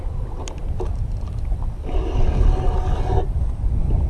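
Shakespeare Ugly Stik spinning reel whirring for about a second midway while a hooked fish is being played, over heavy wind buffeting the microphone, with a few small handling clicks early on.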